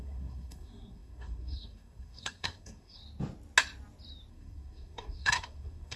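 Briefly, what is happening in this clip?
Cutlery clinking and scraping on a plate while someone eats, a few sharp clinks spread through.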